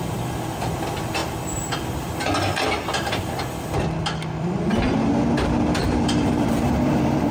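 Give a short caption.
Freightliner garbage truck with a New Way rear loader body idling, with metal clanks from the packer at the tailgate.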